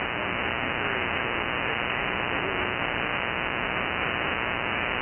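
Heavy power-line RFI on the 40-metre amateur band, heard through an ANAN G2 software-defined radio receiving in lower sideband with its noise blanker off: a steady rushing static, dull and cut off above the voice range, with no signal heard through it.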